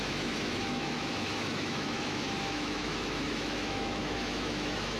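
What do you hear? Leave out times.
Machinery of a running wood pellet production line: loud, steady machine noise with several constant humming tones.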